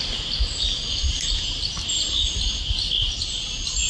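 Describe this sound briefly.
Forest insects buzzing in a steady high band, with scattered small bird chirps over a low rumble.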